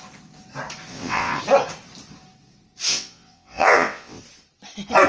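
Two dogs play-fighting, a German shepherd among them, with growling and barking. A rough stretch of growls comes about a second in, then short sharp barks a second or so apart.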